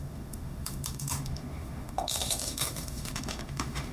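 Tomato tanghulu being chewed: the hard sugar candy shell cracking in sharp, irregular crunches, with a dense run of crunches a little past halfway.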